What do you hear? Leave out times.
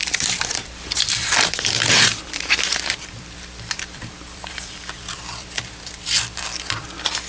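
Adhesive tape being peeled off a rifle stock and crumpled, in irregular rustling, tearing pulls.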